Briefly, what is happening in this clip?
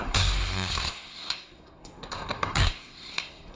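Spark plugs being taken out of an A-series cylinder head.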